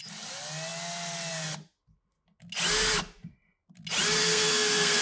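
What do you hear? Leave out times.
Cordless power drill driving woodscrews into plywood and lumber.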